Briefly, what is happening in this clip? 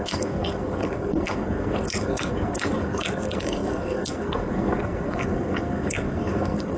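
Close-miked chewing and biting into spiced chicken drumsticks, with many sharp, wet mouth clicks.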